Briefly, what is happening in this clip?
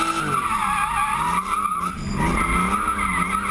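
BMW E36's engine revving up and down over and over as the car drifts, with its tyres squealing on the tarmac.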